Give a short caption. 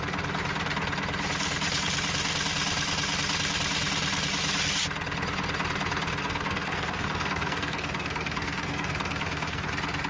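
Tractor engine running steadily with a fast, even pulse, heard close to the replacement PTO clutch being tested.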